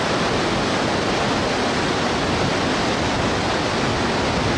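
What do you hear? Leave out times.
Bow Falls, the Bow River's wide cascade, with water rushing steadily over it.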